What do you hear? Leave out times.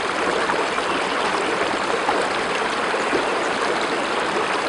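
River water running over a stony bed: a steady, even rushing with no change in level.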